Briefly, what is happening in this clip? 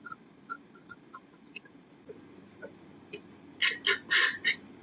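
A person sniffing sharply through the nose several times.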